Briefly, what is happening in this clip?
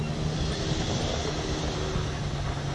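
Steady engine drone.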